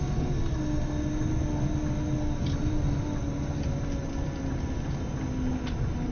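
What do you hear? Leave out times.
Bus interior noise: a steady low engine and road rumble with a whining tone that slowly falls in pitch.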